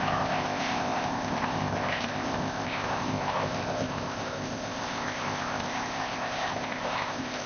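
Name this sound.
helicopter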